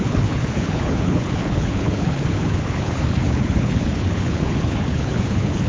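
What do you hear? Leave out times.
Heavy, steady rain.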